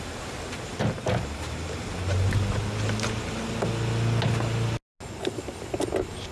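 Toyota Solara's plastic door trim panel being pressed back onto the door, with two sharp clip snaps a little over half a second in and lighter knocks of handling. A low steady hum runs through the middle until a sudden cut.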